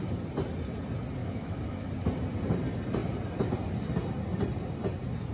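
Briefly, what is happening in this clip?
A multi-car train made up of a 731 series electric set and a KiHa 261 series set passing close by, with a steady running rumble and the wheels clicking over rail joints.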